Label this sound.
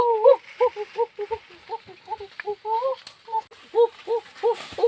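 voice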